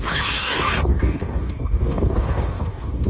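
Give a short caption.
Wind rumbling steadily on the microphone aboard a small boat at sea.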